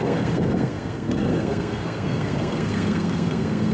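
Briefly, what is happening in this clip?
Rush-hour street traffic heard from a moving motorcycle: a steady mix of engine and road noise from the bike and the vehicles around it.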